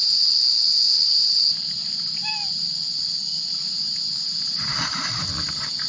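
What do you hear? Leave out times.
Night insect chorus: crickets and other insects trilling steadily in several high-pitched layers.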